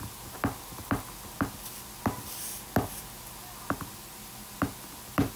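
Stylus tip tapping and clicking on a tablet's glass screen while handwriting figures: about a dozen short, sharp ticks at an uneven pace.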